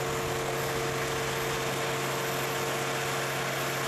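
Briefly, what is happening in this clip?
Engine and hydraulic system of a scrap-handling machine with a grapple, running with a steady hum and an even mechanical whirr as the grapple works the sheet-metal scrap.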